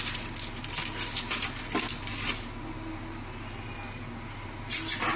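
Light clicking and clatter of kitchen dishes and utensils around a stainless steel serving tray: a quick run of clicks, a pause of about two seconds in the middle, then more clicks near the end.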